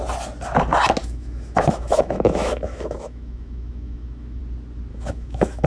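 Plastic control-cavity cover plate being handled and pressed onto the back of an electric guitar body: a run of scrapes and knocks for about three seconds, then a few light clicks near the end.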